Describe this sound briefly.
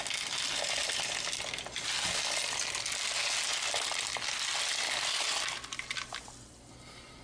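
Dried pinto beans poured from a plastic colander into a stainless steel stockpot of water.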